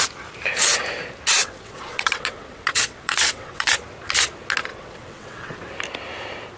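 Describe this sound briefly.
Aerosol can of Plasti Dip rubber coating spraying in many short hissing bursts, a light coat at a time.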